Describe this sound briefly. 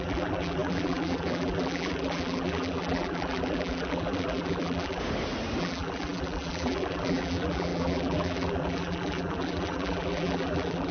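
Freight train of autorack cars rolling past, a loud, steady rumble with dense clatter of wheels on the rails.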